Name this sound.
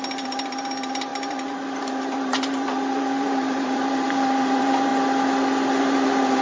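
welding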